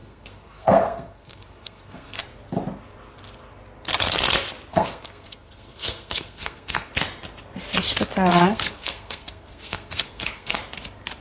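A deck of tarot cards being shuffled by hand: a loud riffling burst about four and a half seconds in, then a quick run of light card slaps, several a second, with a single sharp tap near the start.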